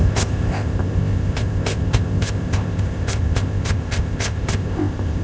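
A chef's knife slicing a green onion stalk on a plastic cutting board: quick, even knife strikes against the board, about three a second, over a steady low hum.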